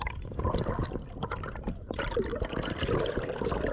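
Seawater splashing and gurgling around a spearfisher in the water, full of short sharp splashes.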